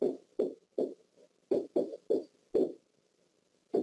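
A pen tapping and stroking on an interactive whiteboard surface while handwriting is written. It makes about ten short, uneven knocks over four seconds, one or more for each letter.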